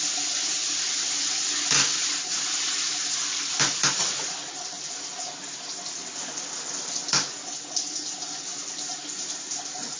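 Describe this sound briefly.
Shower spray running steadily, a hiss of water falling onto a parrot and tiled shower wall.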